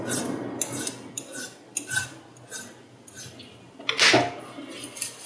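Thin metal tool scraping along the rim of a brass lighter part in a series of short strokes, about two a second. About three and a half seconds in comes one sharp, loud metallic click.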